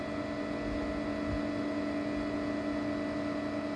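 Steady electrical hum with a few fixed tones.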